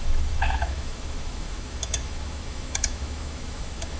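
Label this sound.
computer mouse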